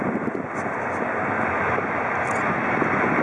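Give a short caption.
Boeing 737-800's CFM56-7B turbofan engines running as the airliner rolls along the runway: a steady rushing jet noise that grows louder as the aircraft draws nearer.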